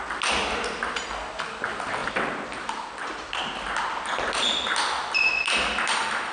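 Table tennis rally: the ball clicking sharply off the bats and the table top several times a second, some hits with a short high ping.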